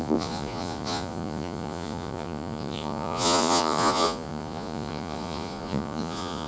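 A person slurping glass noodles in mapo sauce off chopsticks: one loud slurp about three and a half seconds in, with a few light clicks of chopsticks on the dish near the start.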